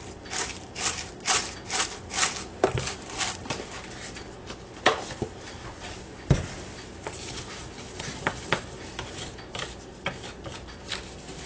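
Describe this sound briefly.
A paper bag of flour rustling as it is shaken and tipped into a bowl of flour, in a run of short rustles.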